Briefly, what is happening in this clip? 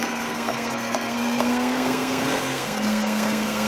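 Road noise from inside a lorry cab on a wet motorway.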